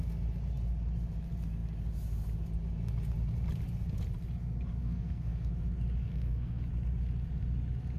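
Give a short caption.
Steady low rumble of a 4x4 driving on a snow-covered road, heard from inside the cabin: engine and tyres on packed snow, with a few faint clicks or knocks.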